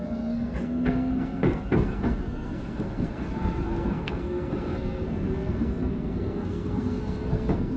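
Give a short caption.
Korail Line 1 electric multiple unit pulling away and accelerating, heard from inside the car.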